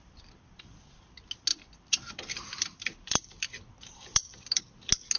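Irregular sharp metallic clicks and knocks, with a short scrape about one and a half seconds in, as a screwdriver levers the worn front brake pads of a 2014 MG3 loose in the caliper bridge.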